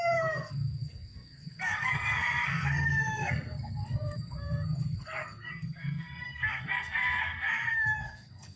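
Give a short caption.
Caged gamecock roosters crowing in turn.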